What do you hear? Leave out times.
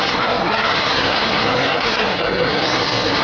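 Wire mesh welding machine running: repeated clanking of its welding and feed strokes over a steady hum.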